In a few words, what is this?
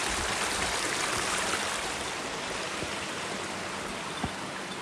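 stream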